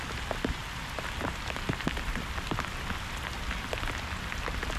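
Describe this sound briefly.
Steady rain falling, with many separate drop ticks.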